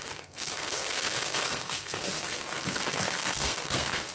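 Plastic packaging crinkling as an item is pulled out of air-column cushion wrap and plastic film, with two louder, sharp crackles about three and a half seconds in.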